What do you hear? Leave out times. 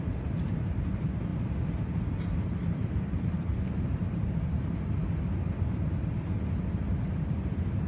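Steady low rumble of an Airbus A380's cabin in flight: engine and airflow noise heard from a passenger seat, with a few faint clicks.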